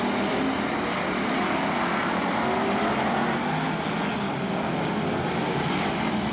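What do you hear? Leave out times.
V8 engines of a pack of BriSCA F1 stock cars racing round the oval, a loud, continuous engine noise.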